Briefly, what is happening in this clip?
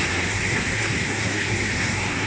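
A person jumping into a river pool below a waterfall.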